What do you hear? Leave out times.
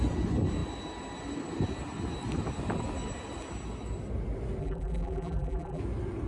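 Railway platform ambience beside a standing passenger train.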